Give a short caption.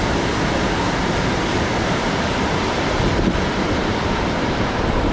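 Fast-flowing mountain beck rushing over rocks in white-water rapids, a steady full rush of water, with wind buffeting the microphone underneath.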